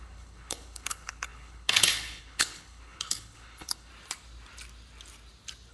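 Small plastic slime tub being handled and its lid taken off: scattered light clicks and taps, with one louder brief rustle about one and a half seconds in.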